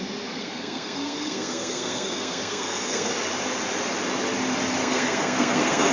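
A Berlin U-Bahn type A3 train pulling out of the station and running past, its running noise growing steadily louder as it picks up speed.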